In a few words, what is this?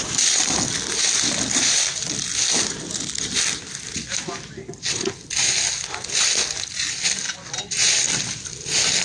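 footsteps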